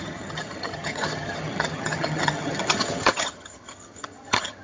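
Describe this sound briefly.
A small silver lamp being scrubbed by hand with tooth powder, a cloth and a toothbrush: scratchy rubbing strokes.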